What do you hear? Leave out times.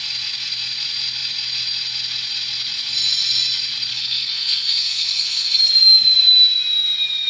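Sound decoder in an N scale SD70 playing diesel locomotive sound through a tiny 10 mm speaker. The engine sound runs steadily with a high whine that slowly falls in pitch.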